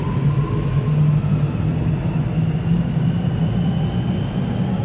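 Melbourne Metro electric suburban train moving along an underground station platform: a steady rumble of wheels on rails with a faint whine that rises slowly in pitch.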